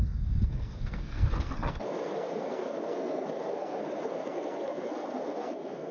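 Wind rushing over the camera microphone during a fast mountain-bike descent on a dirt trail, cut off about one and a half seconds in. Then a shallow stream running over rocks, a steady babble.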